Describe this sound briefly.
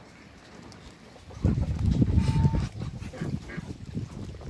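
Farmyard poultry among a flock of Muscovy ducks, with a few short calls and scattered knocks and rustles.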